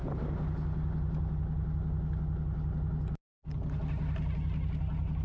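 Fishing boat's engine running steadily at an even low pitch, broken by a brief moment of silence about three and a half seconds in.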